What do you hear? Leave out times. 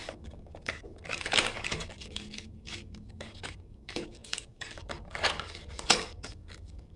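Hands opening a Kinder Joy toy capsule and its wrapping: irregular crinkling and tearing of thin plastic, with sharp plastic clicks.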